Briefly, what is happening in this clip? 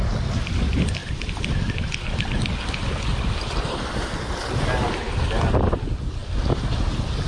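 Wind buffeting the microphone over surf washing against the jetty's rock blocks, a loud, continuous rush heaviest in the low end that swells and eases.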